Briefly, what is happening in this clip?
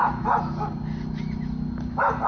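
A dog barking in groups of two to four barks over a low steady hum.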